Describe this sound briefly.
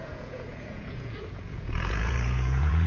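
Turbo-diesel 4WD engine revving up and down repeatedly under load as the vehicle climbs a rocky, loose hill track, with tyres scrabbling on rock and gravel.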